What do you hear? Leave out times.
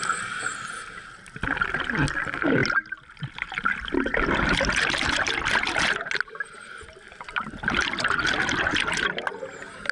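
Scuba breathing heard underwater.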